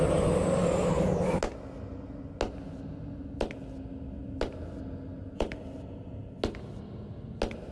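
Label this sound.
footsteps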